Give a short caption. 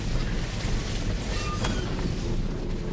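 Road noise inside a vehicle on a rough dirt road.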